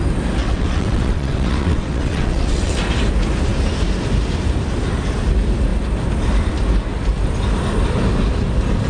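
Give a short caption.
Freight cars rolling past close by: a steady rumble of steel wheels on the rails, heaviest in the low end.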